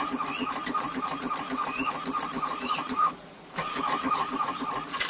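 Epson L130 ink-tank inkjet printer printing a photo: the print-head carriage runs across with a steady whine and rapid even ticking, pauses briefly a little past three seconds in, then starts its next pass.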